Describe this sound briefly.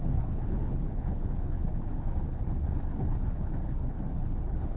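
ED4M electric train in motion, heard from inside the passenger car: a steady low running rumble.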